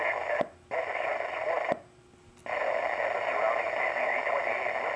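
Loud, noisy receiver audio from a GE Phoenix SX VHF mobile radio's speaker. It cuts in and out with two short silent gaps and a sharp click before each, then runs steadily from about two and a half seconds in.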